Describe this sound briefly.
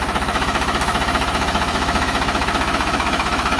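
Tractor diesel engine running steadily with a fast, even clatter.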